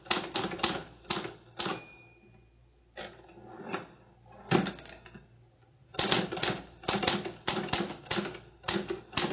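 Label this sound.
typewriter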